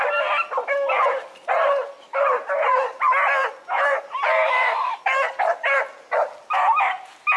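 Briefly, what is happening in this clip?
A pack of rabbit dogs baying and barking in full cry, calls overlapping almost without a break: the hounds running a rabbit on its scent.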